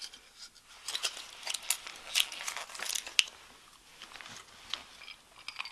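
Crinkling and crackling of a packet handled close by, with a dense run of sharp crackles through the middle that thins out into a few scattered ones.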